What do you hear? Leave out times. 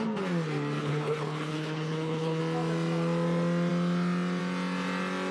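Fiat Punto Cup rally car's engine heard from inside the cabin, held at high revs under hard acceleration. Several times the note drops sharply and climbs back, as at gear changes.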